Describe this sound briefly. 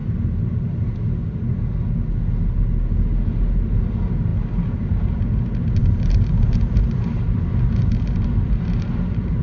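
Car driving along a town street, heard from inside the cabin: a steady low rumble of engine and tyres on the road, with a few faint knocks now and then.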